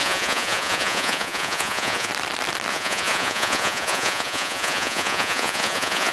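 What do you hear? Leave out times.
Steady rain falling, a dense patter of drops throughout.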